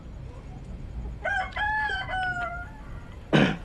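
A rooster crowing once: a single call of about a second and a half, broken into a few joined parts and dipping slightly in pitch at the end. A brief, louder rush of noise follows near the end.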